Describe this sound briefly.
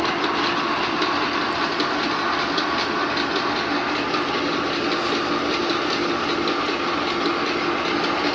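Hendey eight-speed geared-head engine lathe running under power from its belt-driven 5-horsepower motor: a steady mechanical hum with one constant tone and a dense, fast rattle.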